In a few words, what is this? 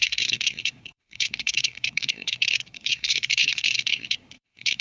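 sound effect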